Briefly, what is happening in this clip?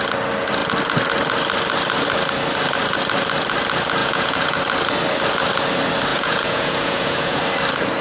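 Camera shutters firing in rapid bursts.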